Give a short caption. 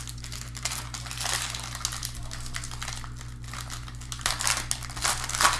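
Trading-card pack wrapper being torn open and crinkled by hand.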